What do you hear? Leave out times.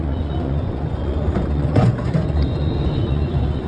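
Ice pick stabbing into a block of ice: irregular sharp cracks and chipping.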